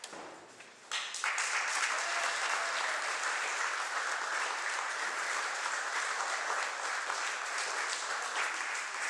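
Audience applauding, breaking out about half a second in and then continuing at a steady level.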